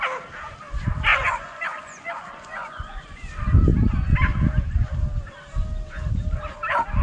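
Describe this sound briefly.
A pack of beagles baying and yelping in many short, overlapping cries, as rabbit hounds do when running a rabbit's scent trail.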